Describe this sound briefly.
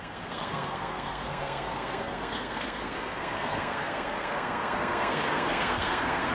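Road traffic passing on a town street.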